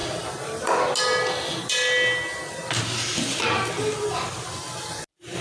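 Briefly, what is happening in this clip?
Steel ladle stirring a thick masala of peas and potatoes in an aluminium cooking pot, knocking and scraping against the pot, which rings briefly after each knock.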